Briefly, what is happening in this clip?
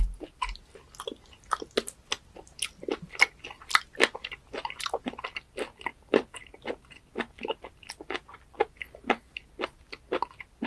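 Raw webfoot octopus handled with bare fingers on a wooden cutting board: a dense run of wet, sticky clicks and squelches.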